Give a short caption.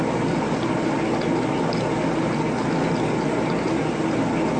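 A person biting into and chewing a slice of frozen party pizza.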